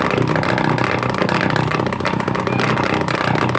Paper Dome, Nantou County - Water pipes
sound of the Flow, Water pipes
Zoom H2n MS+XY